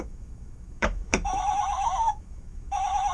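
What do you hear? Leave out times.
Wooden barnyard sound puzzle playing recorded animal calls through its small built-in speaker.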